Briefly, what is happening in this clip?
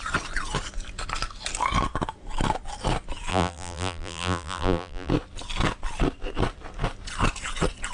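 Hard-frozen ice being bitten and chewed close to a clip-on microphone: many sharp crunches and cracks in quick succession as the ice breaks between the teeth.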